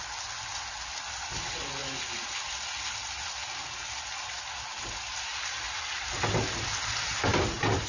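Oil sizzling steadily under squares of pastilla-sheet msemen frying in a non-stick pan, with two short knocks near the end.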